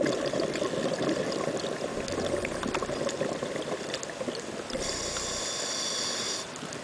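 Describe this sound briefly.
Scuba regulator breathing heard underwater through a camera housing.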